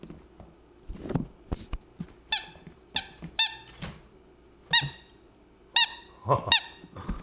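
Plush squeaky dog toy squeaking in short, sharp squeaks, about six of them over the last five seconds, each rising and falling in pitch. A couple of dull knocks come about a second in.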